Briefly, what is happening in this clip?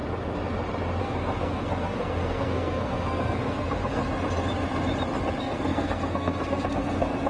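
Heavy diesel earthmoving machinery running under load, the engine pitch rising and falling as it works.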